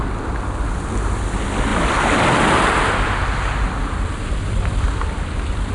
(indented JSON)
{
  "title": "P.º del Mediterraneo, Altea, Alicante, Hiszpania - (27) Helicopter low above the beach",
  "date": "2016-11-08 17:06:00",
  "description": "Binaural recording of a helicopter low above the beach.\nrecorded with Soundman OKM + ZoomH2n\nsound posted by Katarzyna Trzeciak",
  "latitude": "38.60",
  "longitude": "-0.05",
  "altitude": "5",
  "timezone": "Europe/Madrid"
}